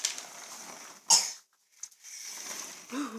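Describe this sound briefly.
A small child coughing.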